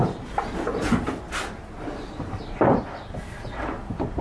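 Solid walnut panels handled on a wooden workbench: a wooden knock at the start and a louder one just before three seconds in, with lighter taps and a couple of brief scrapes between.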